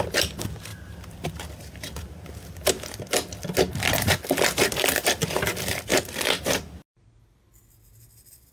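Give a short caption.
Hands pressing pink fluffy slime, with rapid dense crackling and popping as the air pockets burst.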